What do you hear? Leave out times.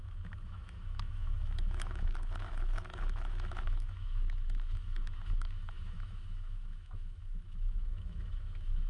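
Wind buffeting the microphone of a camera mounted on the outside of a moving car, over the hiss of tyres throwing spray off wet pavement, with scattered ticks of raindrops hitting the camera.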